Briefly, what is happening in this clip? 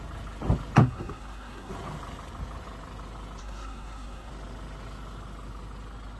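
Toyota Hilux 2.4 D-4D four-cylinder diesel engine idling steadily, heard as a low hum.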